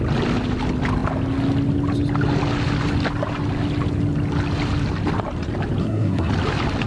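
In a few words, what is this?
boat motor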